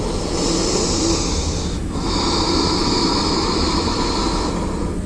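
A woman's slow, deep belly breaths, a soft hiss of air: two long breaths of two to three seconds each, with a short pause between.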